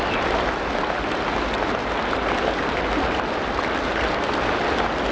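Steady, dense rain falling, an even hiss of many drops that holds at one level throughout, with a brief bird chirp right at the start.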